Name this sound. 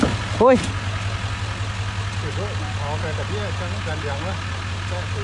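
truck engine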